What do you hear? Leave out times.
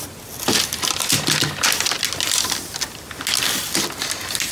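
Hands kneading and folding a sticky glue slime on a paper sheet.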